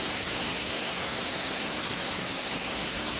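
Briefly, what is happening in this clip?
River water cascading over rocks through a narrow rock gorge: a steady, unbroken rush of white water.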